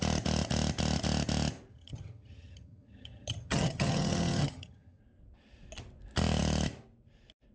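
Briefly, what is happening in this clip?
Air hammer with a chisel bit cutting the copper end windings off an electric motor's steel stator, in about eight short bursts of rapid hammering with pauses between.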